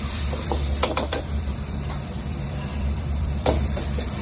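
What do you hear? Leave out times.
Metal ladle clanking and scraping against a carbon-steel wok over a high-heat gas wok burner, with a steady low rumble under it. Food sizzles in the oil.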